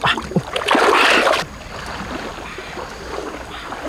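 Flood water splashing and sloshing as a person wades through it pushing a large metal basin, with one loud splash about a second in, then a quieter steady wash of water.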